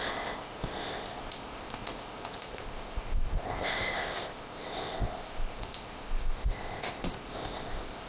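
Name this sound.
computer mouse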